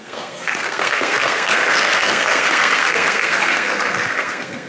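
Audience applauding in a hall, starting about half a second in, holding steady, then fading away near the end.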